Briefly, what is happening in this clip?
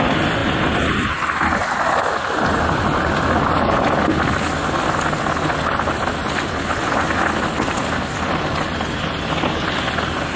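Ramen broth bubbling at a rolling boil in a pot, a dense steady fizz of bursting bubbles.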